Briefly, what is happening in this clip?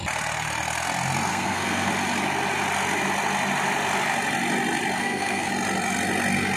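Mahindra 595 DI tractor's diesel engine running steadily under load as it pulls a rotary tiller through flooded, muddy paddy, the tiller churning the mud and water.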